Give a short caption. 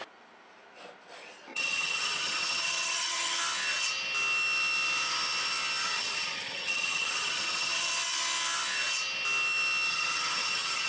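Table saw running and cutting hardwood, with the blade note rising as stock feeds through.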